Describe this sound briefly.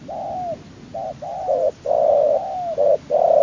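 Spotted dove giving its 'gù' coo.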